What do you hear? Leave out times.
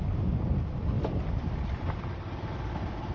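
Wind buffeting the microphone over the engine of a two-wheeler being ridden along a road, a steady low rumble throughout.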